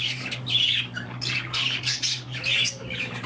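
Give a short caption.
Cockatiel whistling and chattering in many short calls, mixed with the busy chatter of other small parrots in the aviary, over a steady low hum.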